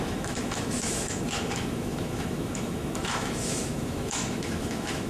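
A plastic Rubik's cube being turned by hand: a run of irregular small clicks as its layers snap round, with one sharper click about four and a half seconds in.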